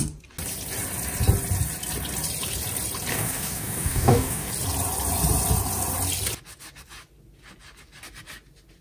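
Kitchen tap water running steadily into a stainless steel sink while carrots are rinsed in a colander, with a few bumps of handling; it stops abruptly about six and a half seconds in. Afterwards, faint rubbing as the wet carrots are wiped with a cloth.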